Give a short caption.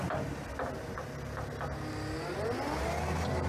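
Cat 299D2 compact track loader running, its diesel engine holding a steady pitch while the loader arms come down.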